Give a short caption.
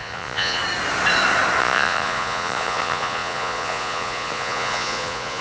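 Amtrak Northeast Regional train sounding a few short horn blasts as it approaches.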